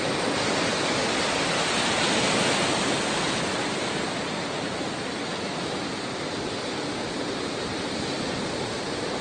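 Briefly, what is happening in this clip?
Heavy storm surf at high tide: large waves breaking and crashing into white water, a continuous rush of water that swells with each wave.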